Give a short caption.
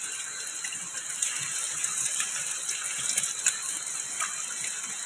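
An egg frying in hot oil in an aluminium wok on a portable gas stove.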